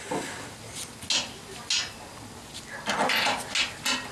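Sharp metallic clinks and knocks of a hand tool and the motor mount against a sheet-metal blower housing as a blower motor is being fitted. There are two single knocks, then a quicker cluster of them about three seconds in.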